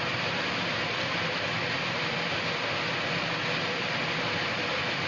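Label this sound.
rain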